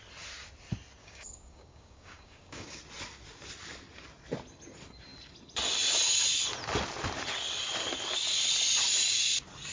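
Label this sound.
sleeping pad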